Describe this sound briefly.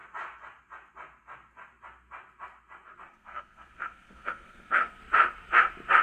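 Steam-locomotive chuffing from an H0e narrow-gauge model steam train.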